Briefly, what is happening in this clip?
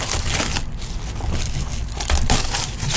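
Plastic shrink wrap being torn and crumpled off a trading card hobby box: uneven crinkling with several louder, sharp rips along the way.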